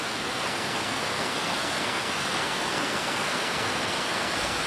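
Small woodland waterfall tumbling over rocks: a steady, loud hiss of falling water that dips sharply for an instant near the end.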